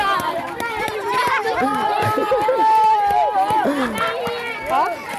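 Many children's voices chattering and calling out over each other as a crowd of schoolchildren walks past, with one long high-pitched call in the middle.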